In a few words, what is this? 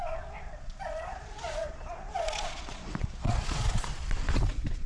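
dog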